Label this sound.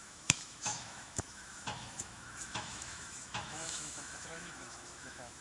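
volleyball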